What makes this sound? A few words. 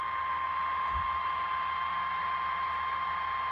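radio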